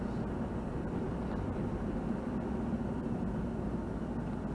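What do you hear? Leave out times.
Car driving slowly on a narrow road, heard from inside the cabin: a steady low hum of engine and tyres, with a few brief knocks or clicks.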